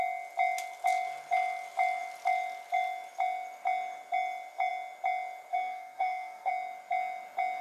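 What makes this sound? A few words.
crossing bell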